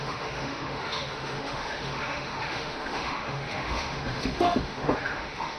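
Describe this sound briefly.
Water running steadily from a tap.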